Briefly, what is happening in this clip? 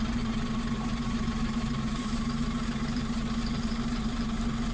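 Scania OmniCity articulated city bus heard from inside: the drivetrain whine falls away as the bus slows.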